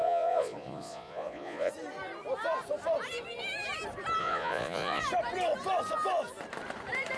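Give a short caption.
Wrestling spectators shouting and chattering, many overlapping, mostly high-pitched voices calling out at once.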